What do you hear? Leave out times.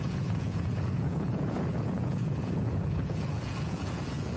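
Steady wind buffeting the action-camera microphone while skiing fast down a groomed piste, a low rumble with a thin hiss of skis running over the snow.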